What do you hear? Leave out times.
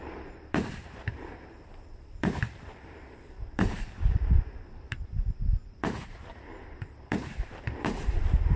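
Aerial fireworks shells bursting in a steady barrage.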